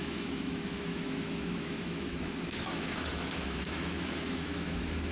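Steady low hum of indoor background noise, with a brief faint sound a little over two seconds in.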